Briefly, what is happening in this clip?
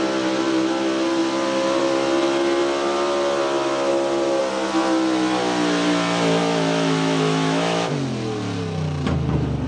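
Small-block V8 of a 440-cubic-inch-class 4x4 pickup pulling a sled at full throttle.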